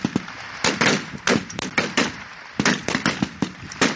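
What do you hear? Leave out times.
Rifle fire from many competitors shooting along a match firing line.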